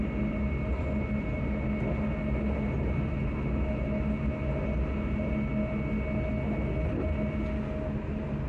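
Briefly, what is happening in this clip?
Passenger train running along the track, heard from inside the carriage: a steady rumble with a constant whine of several held tones.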